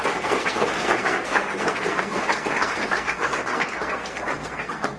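Audience applauding: many hands clapping at once, starting suddenly and dying away near the end.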